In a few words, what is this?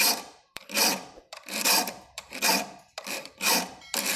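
file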